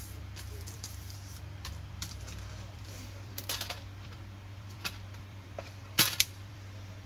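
Plastic laptop chassis and keyboard of a Dell Latitude E7440 being handled and turned over, giving scattered light clicks and knocks, with a sharp double knock about six seconds in. A steady low hum runs underneath.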